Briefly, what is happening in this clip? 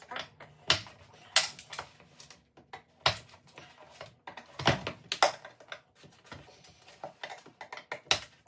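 Screwdriver prying and scraping at the glued seam of a headlight housing, with irregular sharp clicks and knocks as the tool levers at the lens edge and the housing shifts on a stone countertop. The housing has been heated in an oven to soften the lens glue so the lens can be pried off.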